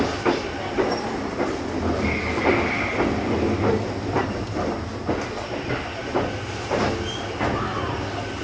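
Sanyo Electric Railway 6000 series train heard from inside a trailer car as it pulls into the terminus platform: a steady running rumble with irregular clicks of the wheels over rail joints, and a brief squeal about two seconds in.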